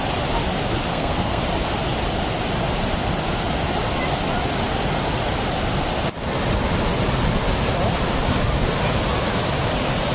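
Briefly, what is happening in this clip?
Waterfall's falling water rushing steadily and loudly.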